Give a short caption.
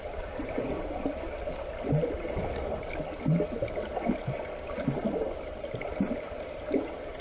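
Muffled water sound picked up by a camera held underwater: a steady low wash with irregular bubbling pops and knocks.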